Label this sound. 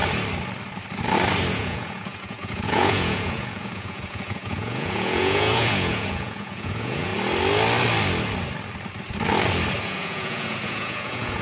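motorcycle engine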